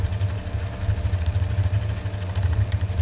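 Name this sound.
hum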